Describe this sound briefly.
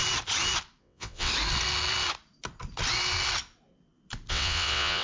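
Cordless drill/driver backing out screws from a battery module's plastic cover.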